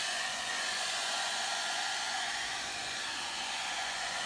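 Handheld hot-air blower running steadily, a continuous even rush of air, drying a freshly sprayed coat of leather paint.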